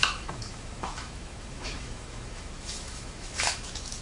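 Paper rustling as a small instruction booklet and cards are handled, with a few short scattered rustles and light taps; the clearest come about a quarter second in and again near the end.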